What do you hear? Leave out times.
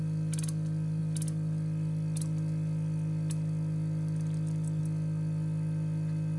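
Ratcheting wrench clicking in short bursts as the nut on a battery's positive terminal is loosened, over a steady, loud low hum.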